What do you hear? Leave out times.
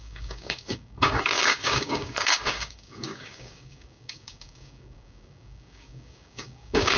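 Hands kneading and squeezing a thick slime mixed with small beads, giving irregular crackling and popping.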